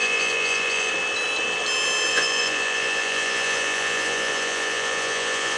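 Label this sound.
cooling fan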